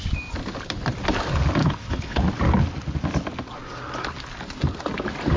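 Reed stems brushing, scraping and crackling against a plastic kayak hull as it pushes through a reed bed, in many irregular rustles and small clicks.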